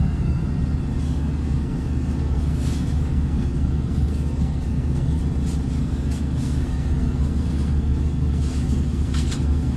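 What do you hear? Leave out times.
Cabin sound of a LiAZ 5292.67 city bus: the low, steady drone of its YaMZ-53624 natural-gas engine, with a few light rattle-like clicks.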